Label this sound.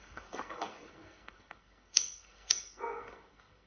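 dog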